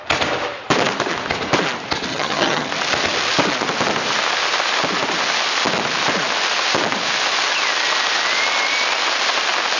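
Aerial fireworks going off in a rapid salvo: sharp bangs, several a second, for about seven seconds. They give way to a dense, steady crackle of crackling-star effects.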